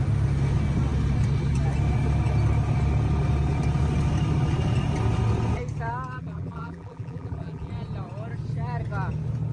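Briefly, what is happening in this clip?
The engine of a chingchi motorcycle rickshaw running steadily, heard from the passenger seat.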